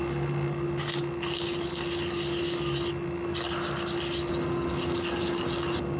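A plastic spoon scraping and scooping through dry baking powder in a small ceramic bowl, in two bouts of rasping strokes with a short pause between, the second as the powder is tipped into the mixing bowl. A steady low hum runs underneath.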